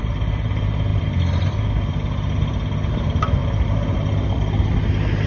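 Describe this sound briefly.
AGT Industrial QK18K-C mini excavator's Kubota diesel engine running steadily as the boom, arm and bucket are worked.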